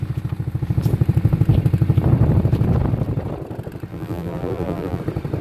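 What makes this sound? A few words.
tractor engine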